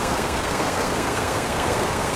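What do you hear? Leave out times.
Small mountain creek running steadily, its water spilling over a log-jam cascade into a shallow pool: an even, unbroken rush of water.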